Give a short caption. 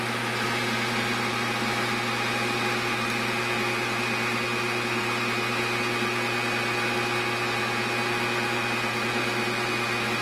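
Metal lathe starting up and running at steady speed, a steady hum with a high whine.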